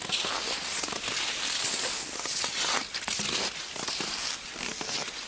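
Footsteps crunching on hard-packed, frozen snow of a snowmobile track, at a steady walking pace.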